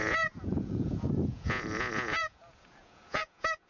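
Geese honking in flight: two longer honks, then a quick run of short honks near the end.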